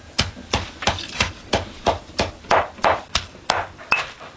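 Stone pestle pounding chillies and green leaves in a heavy stone mortar to make chutney: a steady rhythm of sharp strikes, about three a second.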